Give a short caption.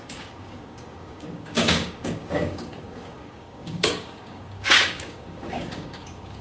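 Knocks and clatters of parts and a panel being handled on an aluminium-framed bike trailer: irregular sharp knocks.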